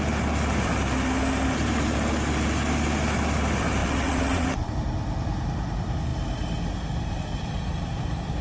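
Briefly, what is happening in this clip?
Heavy diesel engine of earthmoving machinery running steadily with a deep, even drone.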